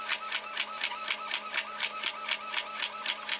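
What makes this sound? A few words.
dart loading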